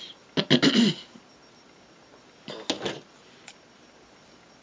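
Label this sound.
cough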